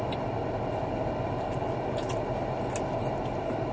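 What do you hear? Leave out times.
Steady low hum of a car idling, heard inside its cabin, with faint scattered clicks of a person chewing food.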